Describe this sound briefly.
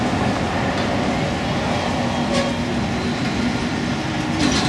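Baseball bat hitting pitched balls.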